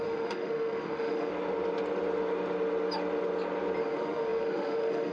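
Electric clay brick extruder with mixer and belt conveyor running under load as it pushes out the clay column: a loud, even machine hum with several steady tones and a few faint clicks.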